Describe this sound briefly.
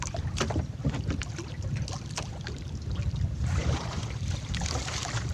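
Steady low wind rumble on the microphone aboard a small fishing boat, with scattered sharp clicks and knocks as a freshly landed skipjack tuna is handled in the boat.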